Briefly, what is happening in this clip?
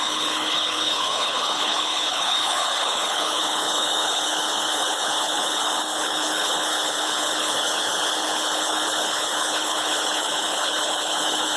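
Porter Cable 7518 router motor running steadily at high speed with a steady high whine, as a V-bit engraves a design into a sheet of MDF on the CNC router.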